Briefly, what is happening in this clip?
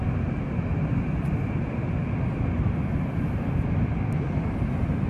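Steady jet engine rumble of a twin-engine airliner taxiing.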